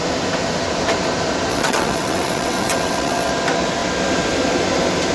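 Steady fan hum with a few sharp clicks and taps from hands fitting the inverter's plastic air-filter cover; the loudest is a double click about one and a half seconds in.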